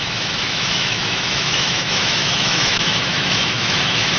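Rotary letterpress newspaper presses, printing from curved lead stereotype plates, running with a steady, even mechanical din as the paper web passes over the rollers.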